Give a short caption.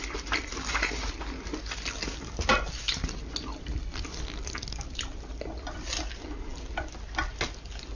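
Close-miked chewing of Indomie Mi Goreng fried instant noodles.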